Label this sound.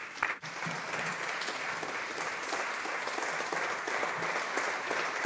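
applause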